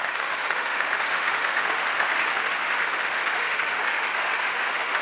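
Audience applauding, steady sustained clapping from a large seated crowd.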